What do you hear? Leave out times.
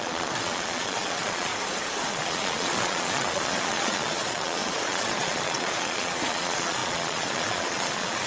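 The Spöl, an Alpine river running high and muddy, rushing over rapids: a steady, unbroken wash of fast water.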